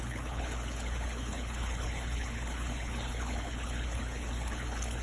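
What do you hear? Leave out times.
Water trickling steadily in a koi fry tank, over a steady low hum.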